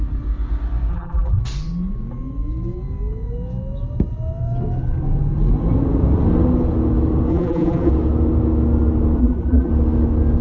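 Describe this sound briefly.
MAN Lion's City hybrid bus pulling away.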